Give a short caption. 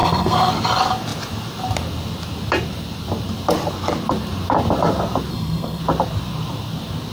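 Scattered clicks, knocks and rattles of cookware being handled at a portable butane camp stove: items set down on a wooden picnic table, something tipped into a frying pan and a wooden spatula moved in the pan.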